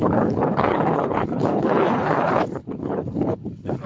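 Loud, steady wind noise buffeting a phone's microphone, with a brief dip near three seconds.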